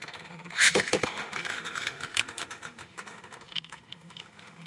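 A Beyblade spinning top launched by pulling its plastic ripcord: a loud rasping rip about a second in, then the top spinning on a plastic surface with a steady whirr and rapid clicking and rattling.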